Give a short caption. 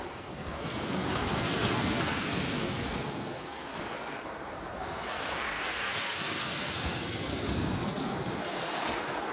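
Sea waves breaking and washing up a pebble beach.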